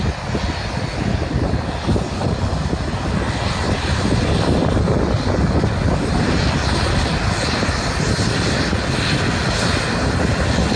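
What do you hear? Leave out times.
Airbus A340's four jet engines at takeoff power: a loud, steady jet rumble from the airliner as it finishes its takeoff roll, lifts off and climbs away.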